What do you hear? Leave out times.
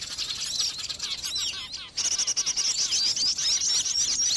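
Bird-lure recording of many small birds chattering, with Eurasian tree sparrows squabbling among them: dense, rapid, high chirping.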